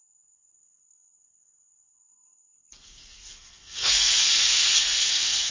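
Stovetop pressure cooker venting steam through its weight valve: a loud hiss beginning about three and a half seconds in, lasting nearly two seconds and then cutting off. It is the release that signals the cooker has come up to pressure.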